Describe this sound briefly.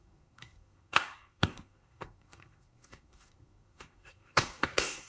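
A small plastic slime tub and red slime being handled by hand: scattered sharp plastic clicks and crackles, and sticky squelches as the slime is squeezed out and pressed into a dish of glossy slime.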